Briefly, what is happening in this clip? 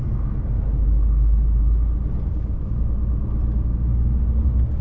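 Heavy goods lorry driving along, its diesel engine and tyres making a steady low drone.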